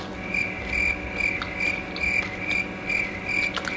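Cricket chirping: a high, even chirp repeating about twice a second, the stock 'crickets' sound of an awkward silence. A couple of faint crunches near the end from a homemade cornflake being chewed.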